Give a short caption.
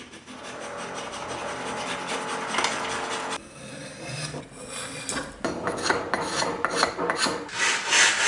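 Hand-shaping a birch axe handle with a file and sandpaper: repeated back-and-forth scraping and rubbing strokes on wood. The sound changes abruptly several times as the work is cut between short clips.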